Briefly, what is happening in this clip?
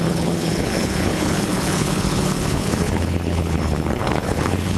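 DJI Phantom quadcopter's motors and propellers buzzing steadily as heard from the GoPro on the drone itself, mixed with wind buffeting the microphone in flight.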